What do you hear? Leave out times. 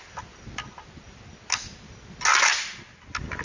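Rifle emptying its magazine in single shots.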